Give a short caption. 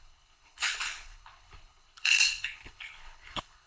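Cooked snails in coconut-milk sauce being sucked out of their shells: short, sharp wet slurps at irregular intervals.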